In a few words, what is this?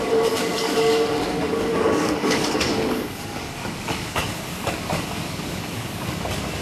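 electric train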